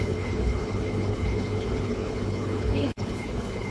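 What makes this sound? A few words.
hum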